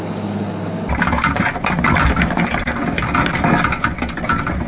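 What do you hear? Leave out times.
Dense crackling and clicking heard underwater through a GoPro's waterproof housing inside a wire crab pot as crabs crawl over the trap. It comes in two long stretches, with a calmer stretch of steady low hum between them.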